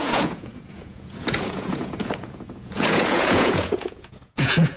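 Banknotes being counted close to the microphone: rapid rattling riffles of paper bills in three goes, the longest and loudest about three seconds in.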